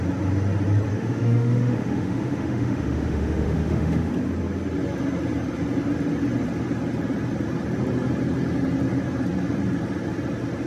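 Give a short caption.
Metal lathe running with a truck spindle spinning in the chuck.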